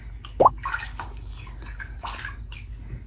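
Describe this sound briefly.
Water sloshing and dripping in a plastic basin as hands wash a wet kitten, in irregular splashes.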